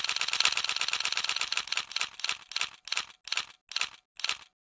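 A rapid, even run of mechanical clicks that slows down steadily, from a fast rattle to about two clicks a second near the end, like a mechanism winding down.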